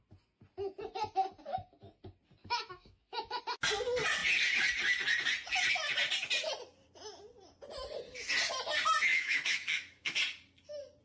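Babies laughing: first a baby's short, quick bursts of giggling, then a toddler's loud, high-pitched belly laughter in two long bouts.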